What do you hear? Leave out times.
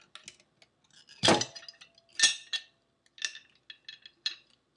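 Metal parts of a Seagate ST410800N full-height hard drive clinking and knocking as it is taken apart by hand: irregular sharp clicks and clanks with short pauses, a few louder knocks among them.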